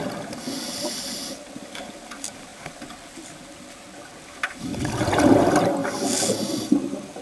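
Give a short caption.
Scuba diver breathing through a regulator underwater.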